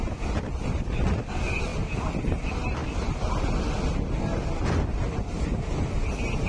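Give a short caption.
Wind rushing over the microphone at the open window of a moving EMU suburban electric train, over the train's steady running noise on the track. A wavering high-pitched whine comes and goes through it, with an occasional knock.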